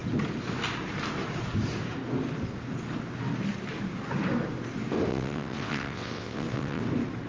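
Footsteps and shuffling of several people walking across a carpeted church floor, with scattered knocks and thumps over a low rumble.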